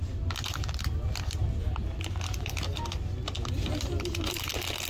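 Crinkly plastic candy bags handled on a peg rack, rustling and clicking in irregular bursts that are densest near the end, over a steady low hum.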